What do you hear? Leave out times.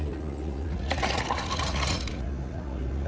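Water poured over ice into plastic cups for iced Americanos, several pours one after another, with ice crackling. A steady low hum runs underneath.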